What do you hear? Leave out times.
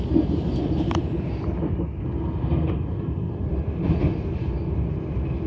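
Interior running noise of a Class 172/0 Turbostar diesel multiple unit under way: a steady drone and rumble from the train in motion, with a few faint clicks scattered through it.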